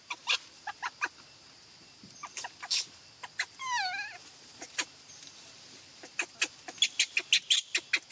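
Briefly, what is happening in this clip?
Animal calls.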